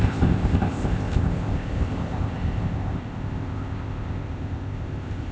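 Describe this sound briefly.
NJ Transit locomotive and multilevel passenger cars passing close by.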